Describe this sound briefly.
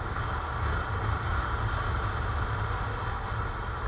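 Motorcycle engine running with wind and road noise while riding.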